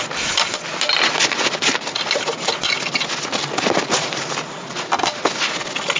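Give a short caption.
A compressed-air tool hissing in many short bursts, each with a steady whine, while the connecting rods are cleaned.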